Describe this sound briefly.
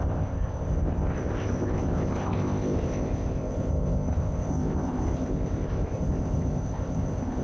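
Indian Navy helicopter hovering low, rotor and turbine running steadily, with a thin, high, steady whine over the rotor noise.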